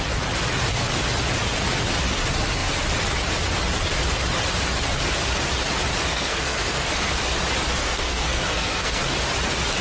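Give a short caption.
Heavy rain falling steadily.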